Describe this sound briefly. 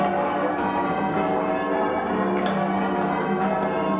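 Change ringing on a restored ring of church bells, heard from the ringing chamber below the belfry: a continuous, even stream of overlapping bell strikes as the bells swing full circle in turn.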